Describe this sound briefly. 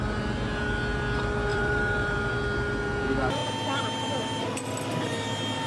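Steady machine hum in a workshop.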